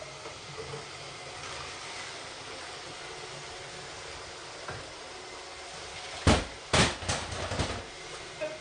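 Three Roomba robot vacuums (a 561, a 620 and a Pro) running together with a steady whir from their vacuum motors and brushes. About six seconds in comes a cluster of loud knocks and clatter lasting about a second and a half.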